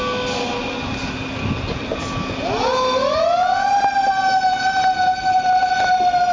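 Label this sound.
siren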